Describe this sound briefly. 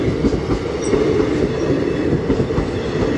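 Indian Railways passenger coaches rolling past close by at speed: a loud, steady rumble of steel wheels on rail, with a faint thin squeal from the wheels above it.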